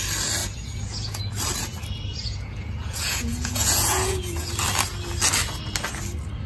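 Cold Steel Raja 3 folding knife slicing through newspaper: several short, rasping cuts with paper rustling, over a faint steady hum. The edge has rough spots, so it snags the paper rather than gliding through it.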